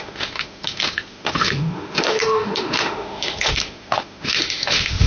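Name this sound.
footsteps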